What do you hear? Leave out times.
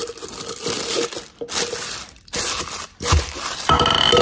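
Cellophane wrapping crinkling and tearing in several bursts as a Mainstays personal blender's plastic cup is unwrapped.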